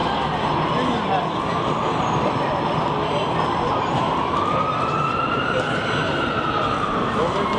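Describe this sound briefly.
Emergency vehicle siren in a slow wail, its pitch rising and falling several times over a haze of city street noise.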